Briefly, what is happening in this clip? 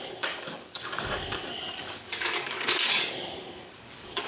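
Scattered light metallic clicks and clinks of bolts being handled and threaded in by hand on a CNC fourth-axis mount, with a few sharper knocks spaced through.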